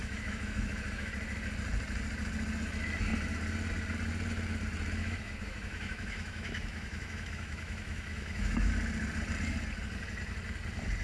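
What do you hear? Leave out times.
Can-Am ATV engine running and revving as the quad pulls away and rides over rocky dirt.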